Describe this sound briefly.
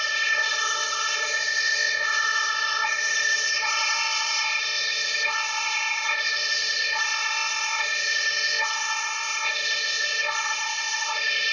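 German fire engine's two-tone siren (Martinshorn) sounding steadily.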